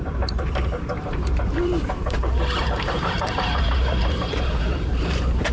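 Low, steady rumble on the deck of a sportfishing boat, with scattered light clicks and knocks and a short faint tone about two seconds in.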